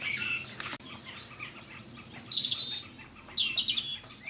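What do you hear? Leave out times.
Small birds chirping and singing in many short, overlapping calls.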